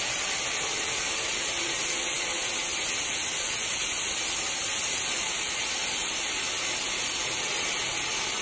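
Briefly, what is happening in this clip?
A band sawmill's blade running through a dry teak log, making a steady, hissing saw noise.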